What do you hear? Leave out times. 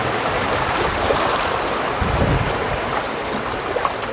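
Sea waves washing and lapping close by.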